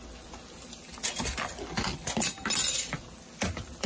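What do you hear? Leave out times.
Utensils knocking against a frying pan of scrambling eggs.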